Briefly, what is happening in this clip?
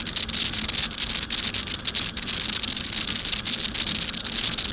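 Wind rushing over the microphone of a moving motorcycle, with the bike's engine running steadily underneath.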